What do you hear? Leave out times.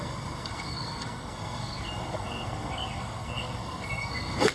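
A tee shot with a hickory-shafted golf club: a short rising swoosh of the swing.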